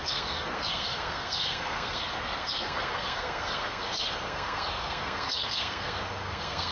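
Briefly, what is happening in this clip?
Nestling bird in a tree-hole nest, close to fledging, calling without a break.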